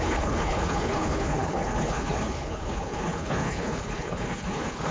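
Union Pacific freight train passing close by: the rear diesel locomotive goes past with wheels clicking over the rail joints, and the rumble fades as the end of the train moves away.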